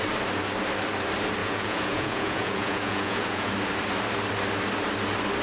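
Steady room background noise: an even hiss with a constant low hum, unchanging throughout and with no speech.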